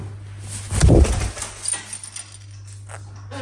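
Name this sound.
thump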